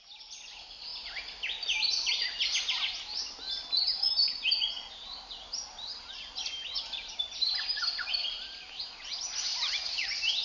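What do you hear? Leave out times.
A chorus of songbirds.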